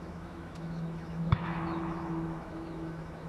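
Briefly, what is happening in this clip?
Distant Boeing 737-800's CFM56-7B jet engines running at low thrust, a steady low drone.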